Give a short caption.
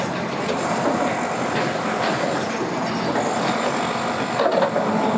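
A steady mechanical rumble with rattling and occasional sharp clicks.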